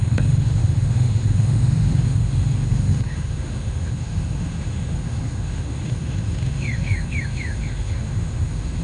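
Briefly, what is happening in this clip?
Outdoor ambience: a low steady rumble under a high, steady insect drone.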